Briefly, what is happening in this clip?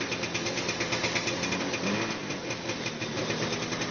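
A 1981 Arctic Cat Jag 4000 snowmobile's 440 two-stroke engine running at idle with a repeated high metallic chirp. The owner says the chirp sounds like metal rubbing metal inside the clutch and happens only at idle.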